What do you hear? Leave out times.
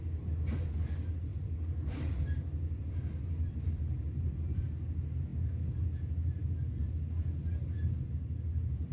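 Steady low rumble of a passenger train coach running at speed, heard from inside the carriage.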